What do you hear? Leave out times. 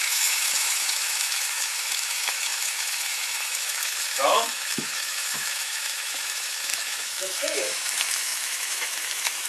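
A cutlet frying in a pan.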